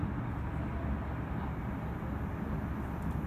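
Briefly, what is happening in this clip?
Interior running noise of an MTR M-Train electric multiple unit under way: a steady rumble of wheels and air, with a low even hum underneath.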